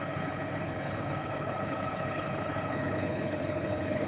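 Helicopter running steadily: a constant whine over a rushing noise.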